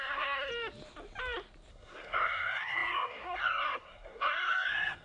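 Newborn Weimaraner puppies crying: about five short, high, wavering squeals in a row, with short pauses between them.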